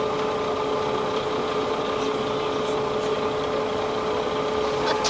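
Steady engine or machinery drone with a constant mid-pitched whine that holds unchanged throughout.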